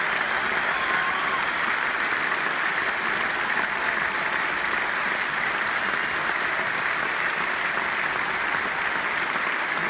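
Large arena audience applauding steadily, with a few scattered shouts.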